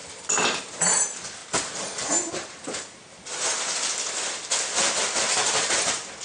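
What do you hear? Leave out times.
Kitchen dishes and cutlery being handled as a dog's meal is got ready: irregular knocks and clinks.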